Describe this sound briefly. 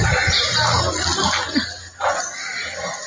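Busy street ambience.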